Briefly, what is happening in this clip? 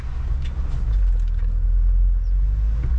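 Low, heavy rumble inside a camper van's cab as it drives slowly over a rutted dirt track, with scattered knocks and rattles from the rough ground.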